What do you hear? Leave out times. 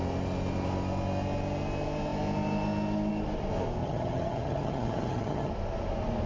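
A BMW E30 race car's engine heard from inside the cabin at racing speed. It climbs in pitch through the gears and steps down at each shift.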